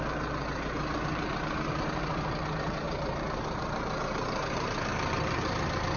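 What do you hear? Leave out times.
New Holland T6.160 tractor's diesel engine idling steadily.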